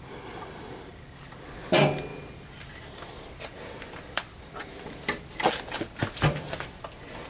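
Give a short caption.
Steel bench vise being cranked tight on the plastic heads of old action figures.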